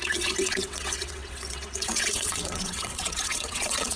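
Homemade plum syrup pouring from a pot into a glass jar, trickling and splashing continuously, with many small clicks scattered through it.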